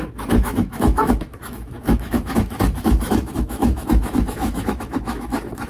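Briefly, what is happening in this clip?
Scissors snipping and scraping through packing tape on a cardboard box, with tape tearing and cardboard rubbing.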